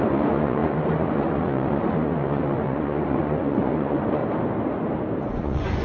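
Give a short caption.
Steady, wind-like rumble on a phone microphone.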